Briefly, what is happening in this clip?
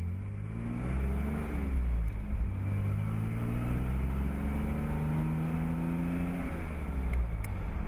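1972 Intermeccanica Indra Spider's engine pulling the car through the gears.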